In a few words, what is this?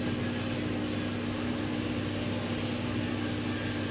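machine hum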